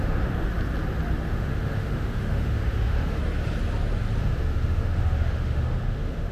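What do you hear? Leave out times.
Steady city street background: a low rumble of traffic with indistinct voices mixed in.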